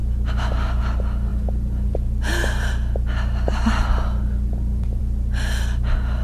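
A woman sobbing in gasping breaths: about five heaving, breathy gasps a second or two apart, over a steady low hum.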